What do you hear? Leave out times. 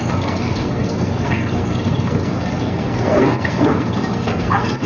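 Shih Tzu puppies at play: a few short, high squeaks and yelps over a steady room hiss.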